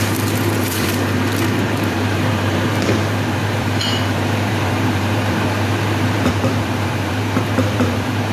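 Steady low mechanical hum of a fan or motor, over a pot of broth at a rolling boil as dry rice is poured in and stirred.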